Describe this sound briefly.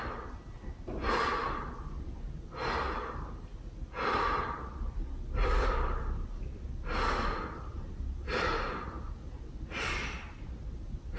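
A man breathing hard under exertion while pressing dumbbells.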